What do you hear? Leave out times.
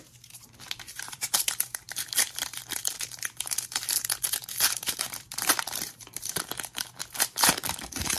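Plastic trading-card packaging crinkling as it is handled by hand.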